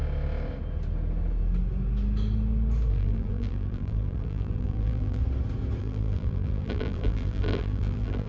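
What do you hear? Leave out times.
Dennis Enviro500 MMC double-decker bus running, heard from on board.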